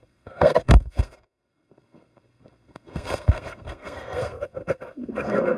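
Handling noise from a phone recording itself: a sharp, loud knock about half a second in, then, after a pause, rustling and bumps as the phone is moved and tilted.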